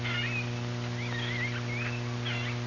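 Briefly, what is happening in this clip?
Jungle ambience: many short chirping animal calls, frog-like, repeating throughout over a steady low electrical hum.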